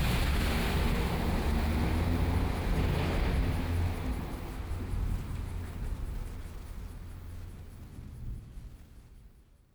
Fugang, Taoyuan County - Intersection
Intersection, traffic noise, Thunder, Train traveling through, Sony PCM D50+ Soundman OKM II
Yangmei City, Taoyuan County, Taiwan